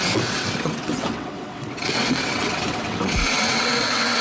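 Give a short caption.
Sportfishing boat under way: steady engine and rushing-water noise.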